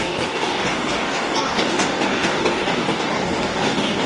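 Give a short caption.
Train passing close by.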